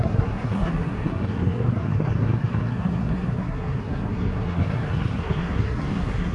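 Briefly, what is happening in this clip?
Dense city road traffic.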